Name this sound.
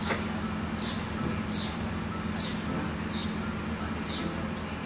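car engine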